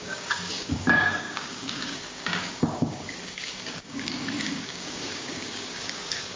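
Communion hosts and small metal altar vessels being handled close to a microphone: scattered light clicks and clinks over a steady hiss.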